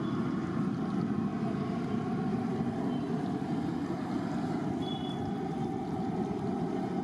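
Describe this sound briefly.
Batter fritters deep-frying in a large kadai of hot oil: a steady sizzle with an even, low rushing noise underneath.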